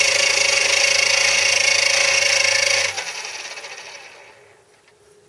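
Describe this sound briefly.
Small bench metal lathe running.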